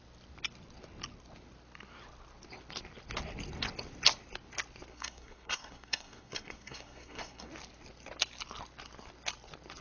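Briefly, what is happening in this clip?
Close-miked chewing of large hand-made dumplings (mandu): many short, wet mouth clicks and smacks in an irregular run.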